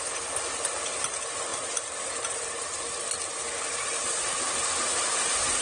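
BBQ sauce mixture sizzling steadily in hot oil and fried garlic in an aluminium pot while it is stirred with a wooden spatula. A few light clicks come from the spatula knocking the pot.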